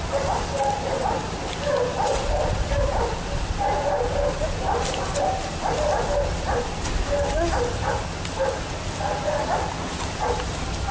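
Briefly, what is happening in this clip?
Dog barking and yelping in many short, repeated calls.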